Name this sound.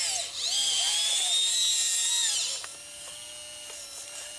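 RC loader motor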